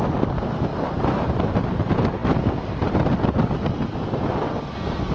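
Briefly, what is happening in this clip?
Aprilia RS4 125's single-cylinder four-stroke engine running on the move, under heavy wind rush on the helmet-mounted microphone.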